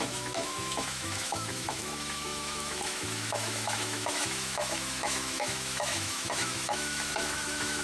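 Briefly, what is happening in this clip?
Diced chicken and vegetables sizzling in a frying pan, stirred and pushed around with a wooden spatula, with frequent sharp taps and scrapes of the spatula against the pan.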